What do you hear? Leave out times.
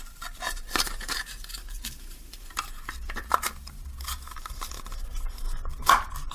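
Two halves of a small plastic power-supply case fitted together and handled by hand: scraping and light knocks of plastic.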